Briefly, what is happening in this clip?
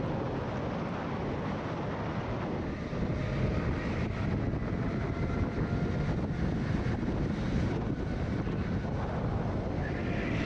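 Go-kart at speed on a track, heard from on board: a steady motor drone whose pitch rises and falls as the kart speeds up and slows for corners.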